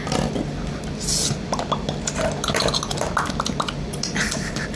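Scattered light clicks and clatters of toy dishes and utensils being handled and set down.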